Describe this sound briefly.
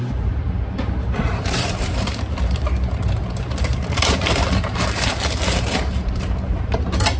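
Kitchen prep work.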